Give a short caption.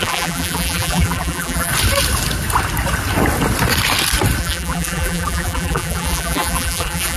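Wood campfire crackling.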